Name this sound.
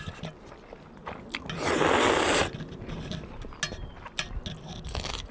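eating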